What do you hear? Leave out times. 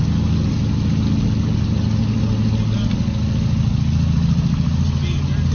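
Toyota Land Cruiser engine running as a steady low drone, heard from inside the cabin while the vehicle wades through deep floodwater.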